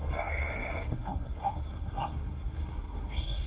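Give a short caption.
A shepherd's whistle giving commands to a working sheepdog: several short, arched high whistles.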